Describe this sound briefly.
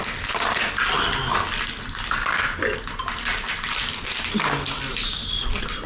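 Plastic Easter eggs and wrapped candy being handled at a table while the eggs are filled: a string of light plastic clicks and crinkling wrapper rustles.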